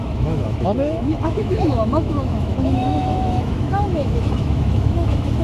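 Police motorcycles and patrol cars of a motorcade passing slowly, their engines a steady low rumble, with several bystanders' voices talking over it.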